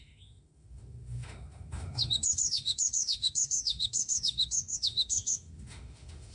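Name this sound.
songbird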